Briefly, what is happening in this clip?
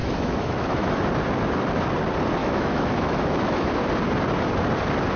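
Car driving over a wet, muddy road: steady tyre noise and splashing, with wind on the microphone.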